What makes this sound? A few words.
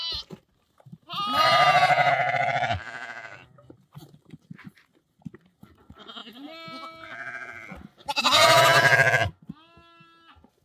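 goat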